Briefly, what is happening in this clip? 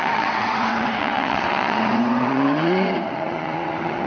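High-performance sports car engines accelerating and revving as the cars drive past, in several short clips cut together.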